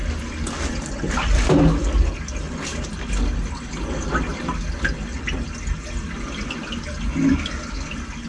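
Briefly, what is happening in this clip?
Water dripping and trickling from a disconnected kitchen sink drain pipe into a plastic bucket.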